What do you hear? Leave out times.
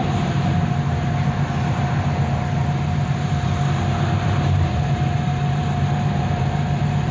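MAN NL283 Lion's City city bus under way, heard from inside the passenger cabin: engine and drivetrain running with a steady whine over a low hum.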